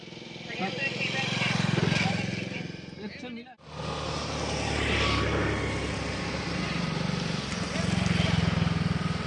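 Raw outdoor ambience of people talking with a motor vehicle engine running. The sound breaks off sharply about three seconds in and resumes with the same voices and engine noise.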